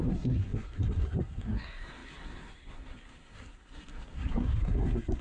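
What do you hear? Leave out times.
Wind gusting hard against the microphone outside on open moorland, a loud low rumbling buffet in two long stretches.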